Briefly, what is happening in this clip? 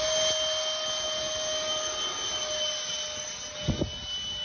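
A 70 mm electric ducted fan on a radio-controlled Saab 37 Viggen model jet whines as it is throttled up and down.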